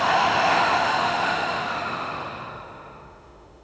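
A woman's long sigh: a deliberate exhale out through the open mouth, fading away over about three seconds.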